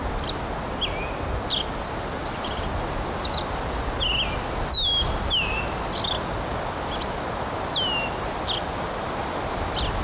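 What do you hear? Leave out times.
Birds chirping.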